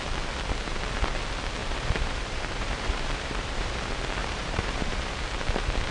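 Steady hiss of an open space-to-ground radio channel between transmissions, with a low hum underneath and scattered faint crackles.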